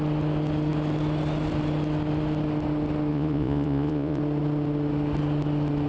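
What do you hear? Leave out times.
Multiplex EasyStar II's electric motor and pusher propeller running in flight, a steady buzzing hum.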